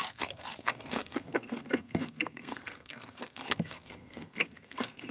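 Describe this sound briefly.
Close-miked eating: biting into a whole cheese gimbap (seaweed-wrapped rice roll) dipped in tteokbokki sauce and chewing it, many small wet clicks of the mouth and food in a steady run.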